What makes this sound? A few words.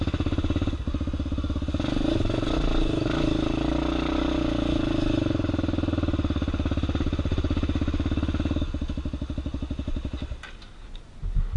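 motorcycle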